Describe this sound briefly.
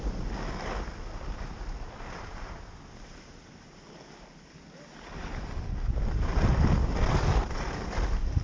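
Wind buffeting the microphone of a camera carried by a skier running downhill, mixed with the hiss and scrape of skis on packed snow. The rumble dips briefly.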